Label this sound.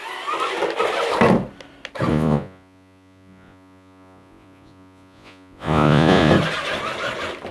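toy car motor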